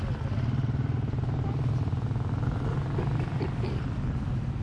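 Motorcycle engine running steadily with a low, even drone.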